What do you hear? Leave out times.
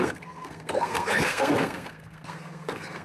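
Large RC monster trucks being driven hard.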